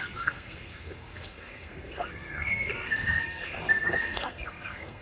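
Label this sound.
birds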